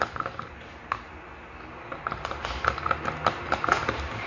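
A mixing tool clicking and tapping against a small plastic cup in quick, irregular strokes as shampoo and salt are stirred together.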